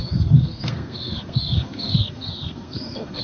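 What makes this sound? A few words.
bird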